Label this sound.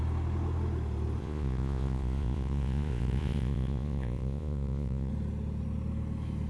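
forklift engine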